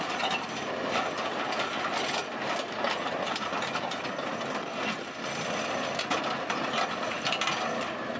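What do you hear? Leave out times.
Caterpillar D6R crawler dozer working, its diesel engine running under load while the steel tracks clank and the rear ripper tears through stony ground, with a constant rattle of knocks and crunching stones.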